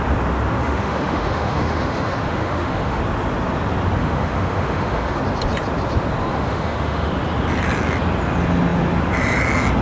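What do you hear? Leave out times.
A crow cawing.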